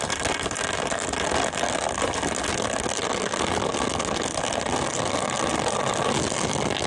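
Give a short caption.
Water falling from a height into a vessel.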